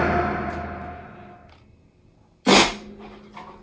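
The band's last electric guitar and drum chord rings out and fades away over about a second, leaving near silence. About two-thirds of the way in comes a single short, loud burst of sound.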